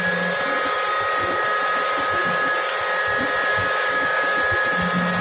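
Sawdust grinding machine running steadily: a continuous mechanical whir with a steady high whine on top and uneven low knocking underneath.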